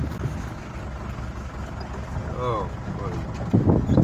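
Jeep's engine and road noise heard from inside the cabin while driving, a steady low rumble.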